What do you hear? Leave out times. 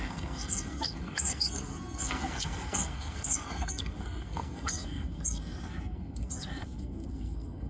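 Birds calling: many short, high-pitched chirps that sweep downward, scattered irregularly over a steady low rumble.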